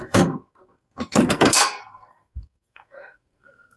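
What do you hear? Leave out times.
Socket ratchet clicking as a bolt on a tractor engine is tightened down: a run of quick, uneven metallic clicks, with a short cluster of clicks after a pause. A brief hiss is heard just before the clicking starts.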